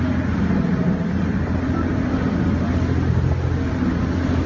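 Motorboat engine running steadily underway, a low even drone over a constant rushing noise.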